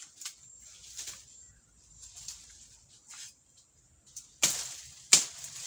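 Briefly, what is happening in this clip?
Foliage and net being handled in a palm thicket: a few sharp crackles and clicks.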